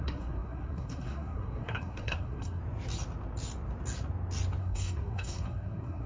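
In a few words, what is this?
ratchet wrench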